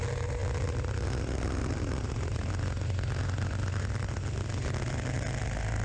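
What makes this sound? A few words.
go-kart engine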